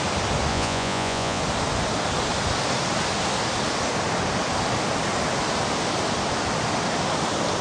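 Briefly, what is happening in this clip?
Steady, even rushing noise of sea surf breaking close by, mixed with wind on the microphone, with no let-up.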